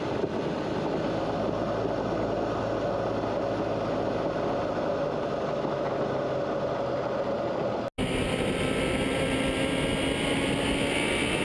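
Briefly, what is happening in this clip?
Vehicle driving along a gravel track, its engine running under a steady noise of tyres on loose stone. The engine tone rises and falls.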